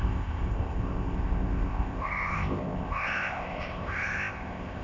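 A crow cawing four times, about a second apart, starting about two and a half seconds in, over a steady low rumble.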